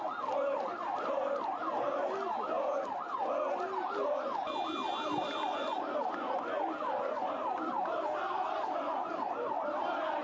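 Siren sounding in rapid repeating pitch sweeps, about three a second, steady throughout. A brief higher steady tone joins it for about a second roughly four and a half seconds in.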